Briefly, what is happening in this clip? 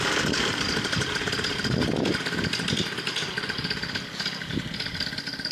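Small engine of a homemade three-wheeled trike running as it drives past.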